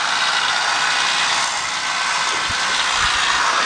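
Steady hissing noise from nearby building work.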